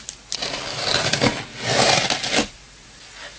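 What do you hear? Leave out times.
A utility knife slicing through packing tape on a cardboard box.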